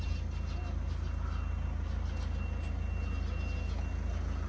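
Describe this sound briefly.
Heavy vehicle's diesel engine running steadily.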